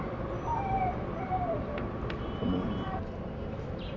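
Steady outdoor background hum, like distant traffic, with a few short gliding chirps and two faint clicks about halfway through.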